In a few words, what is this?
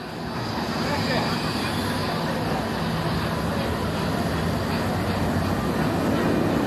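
amusement ride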